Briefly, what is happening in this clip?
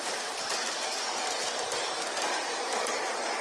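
Bachmann Big Hauler 4-6-0 large-scale model train running on garden railway track: a steady rattling clatter of wheels and running gear, with many small clicks as the wheels go over the rail.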